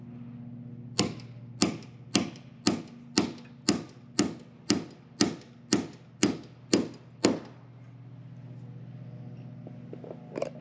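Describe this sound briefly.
Claw hammer driving nails into a wooden purlin on a roof truss.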